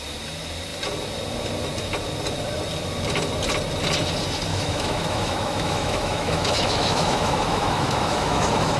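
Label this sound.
turn signal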